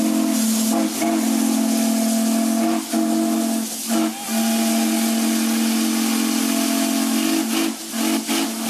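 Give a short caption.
Steam locomotive (a 1916 Baldwin 2-8-0) venting steam.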